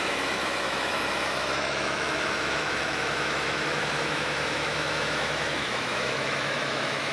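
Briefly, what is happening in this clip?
Heavy diesel engines of a wheel loader and a stuck lowboy truck running hard under load during a recovery pull.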